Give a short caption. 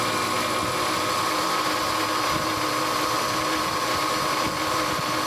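Milling machine spindle running with an end mill cutting around the profile of a small model-engine connecting rod: a steady whine with cutting noise. A lower hum comes and goes several times.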